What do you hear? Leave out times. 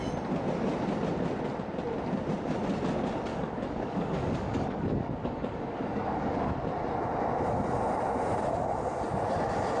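Electric passenger trains running through the station tracks.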